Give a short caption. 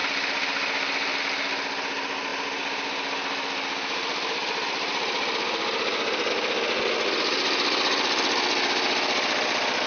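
A Hayter 19/40 ride-on garden tractor's 19 hp Briggs & Stratton Intek V-twin engine running steadily.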